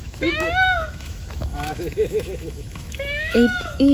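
Indian peafowl calling: two long rising-then-falling cries, one about half a second in and another near the end, with a short run of lower, quicker notes between them.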